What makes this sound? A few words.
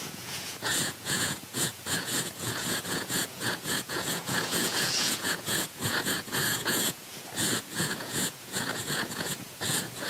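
fountain pen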